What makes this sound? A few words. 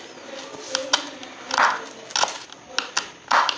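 kitchen utensils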